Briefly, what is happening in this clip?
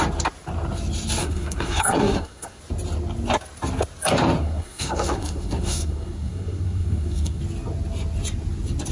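Scattered knocks and clicks of hand tools and metal parts being handled during mechanical work.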